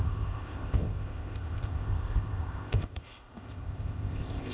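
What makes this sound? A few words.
car engine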